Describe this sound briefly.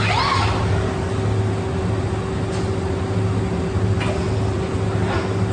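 Industrial robot arm's servo motors whining as the arm swings through a tool-change move.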